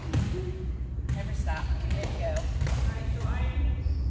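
A ball bouncing on a hardwood gym floor: a handful of sharp thumps at uneven intervals, over a steady low hum and faint voices in a large hall.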